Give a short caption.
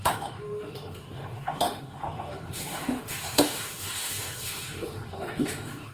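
Broth bubbling in a metal pot, a low rumble with a few sharp clicks and knocks.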